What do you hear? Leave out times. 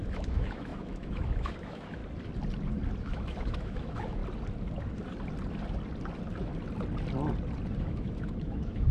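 Small sea waves washing and splashing among shoreline boulders: a steady wash broken by many small splashes and clicks.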